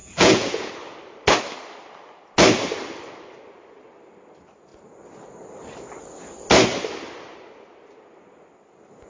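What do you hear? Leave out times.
AR-10 semi-automatic rifle fired in single shots, sixteen in all.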